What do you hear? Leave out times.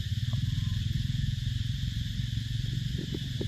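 A steady high-pitched insect drone from the forest.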